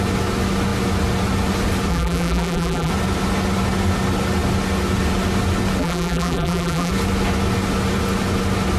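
Steady low hum and fan-like hiss of a running kitchen appliance, unchanging throughout, with a couple of faint light ticks late on. The thick sauce being poured makes no clear sound of its own.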